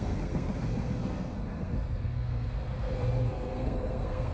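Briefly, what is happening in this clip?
Freight cars of a manifest train rolling past close by at speed: a loud, steady noise of steel wheels running on the rails.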